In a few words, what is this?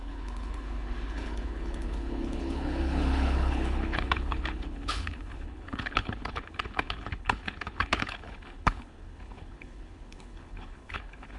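computer keyboard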